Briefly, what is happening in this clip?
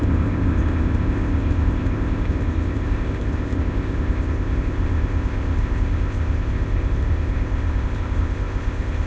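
Narrowboat's diesel engine running steadily at low cruising revs, a deep even hum that holds the same pitch throughout.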